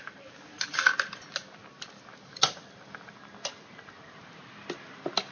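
Metal ladle and spoon clinking against a stainless-steel soup pot and dish while stirring, a scatter of sharp separate clinks with a quick cluster of them about half a second in.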